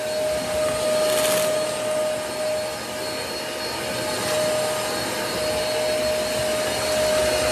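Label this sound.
vacuum cleaner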